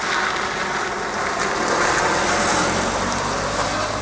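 A car driving past close by after crossing the tracks: tyre and engine noise swells, is loudest past the middle, and fades away near the end.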